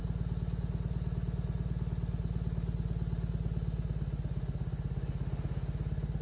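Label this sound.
motor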